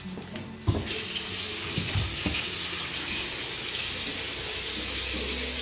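A bathroom sink tap is turned on about a second in, and water runs steadily into the basin.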